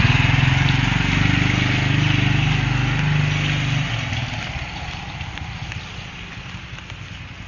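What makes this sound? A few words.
vehicle engine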